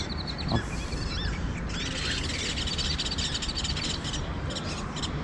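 Small birds chirping and twittering throughout, with quick trilled runs of high notes, over a steady low background rumble.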